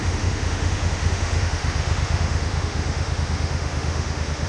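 Swift floodwater rushing steadily over a concrete low-water crossing, with a motorcycle engine idling low underneath.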